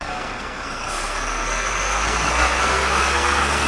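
A heavy road vehicle running: a low rumble with road noise that comes in about a second in and grows slowly louder.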